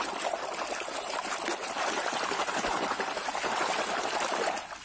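Hand swishing and scrubbing a toy under muddy, sudsy water in a tub: continuous splashing and sloshing that stops shortly before the end.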